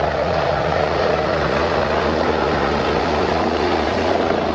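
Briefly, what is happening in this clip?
Eurocopter EC145 twin-turbine helicopter taking off and climbing away.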